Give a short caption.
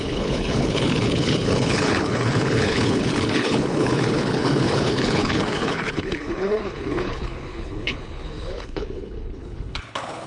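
Skateboard wheels rolling over rough street pavement, a continuous gritty rumble, with a few sharp clacks of the board on the ground.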